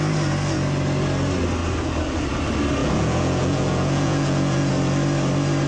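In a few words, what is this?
UTV engine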